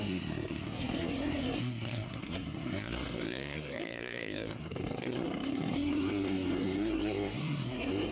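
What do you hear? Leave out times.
Dirt bike engine heard from on board, revving hard and backing off again and again as the rider works the throttle and gears.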